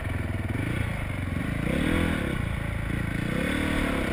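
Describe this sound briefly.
Honda dirt bike engine, ridden on a rocky single track.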